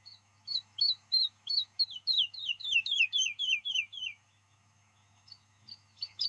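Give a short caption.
A songbird singing faintly. It opens with a string of short, even pips.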